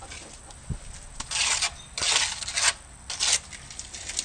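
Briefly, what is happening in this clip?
Green plastic toy shovel scraping and scooping at a shallow puddle on wet asphalt, in a series of short, gritty scrapes and splashes.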